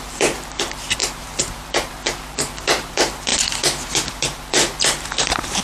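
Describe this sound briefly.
Fluffy white slime being squeezed and poked by fingers close to the microphone.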